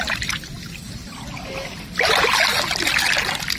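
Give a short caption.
Water trickling and splashing in a shallow irrigation ditch, in two spells.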